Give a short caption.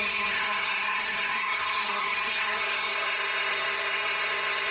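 A Simplex manual pull station clacks as its handle is pulled.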